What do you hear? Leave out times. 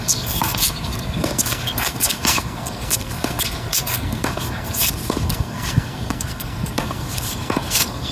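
A tennis rally.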